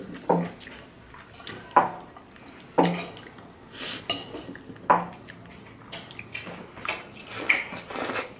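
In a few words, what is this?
fork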